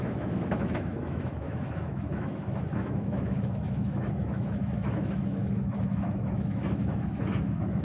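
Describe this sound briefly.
Bus engine running steadily while the bus drives along a highway, heard inside the driver's cab as a constant drone over road noise and small rattles.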